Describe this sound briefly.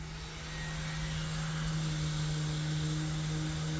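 Electric orbital sander hooked up by hose to a dust extractor.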